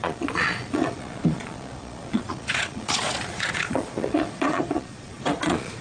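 Scattered faint clicks and clacks of an old cassette deck's push buttons being pressed and the deck handled, irregular and spread across the whole stretch.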